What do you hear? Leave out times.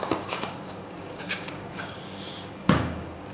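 Scattered small clicks and rubs of tools and rubber sheets being handled and put away on a table.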